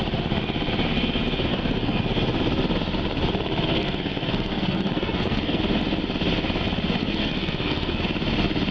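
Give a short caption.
Sikorsky UH-60 Black Hawk helicopter running on the ground with its rotors turning. Its twin turboshaft engines give a steady high whine over the low, rapid beat of the rotor.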